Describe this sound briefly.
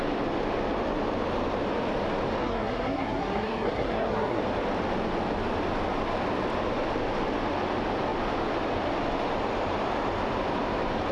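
RS-25 liquid-hydrogen/liquid-oxygen rocket engine firing at full thrust during a hot-fire test: a steady, dense rushing noise that does not change.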